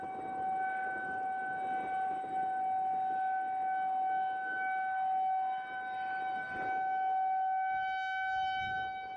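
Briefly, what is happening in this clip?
Federal Signal 2001-SRNB rotating electromechanical siren sounding a steady tone, its loudness swelling and fading as the horn turns.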